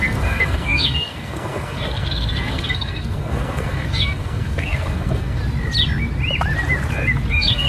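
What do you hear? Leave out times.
Birdsong of sharp chirps and short warbling trills.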